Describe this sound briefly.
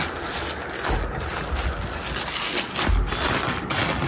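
Velvet suit fabric rustling and brushing as it is handled, with a few soft knocks and bumps.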